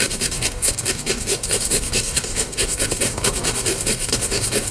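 A graphite pencil tip rubbed back and forth on a piece of sandpaper, giving a faint, quick, even scratching, several strokes a second. The point is being sharpened again after going blunt.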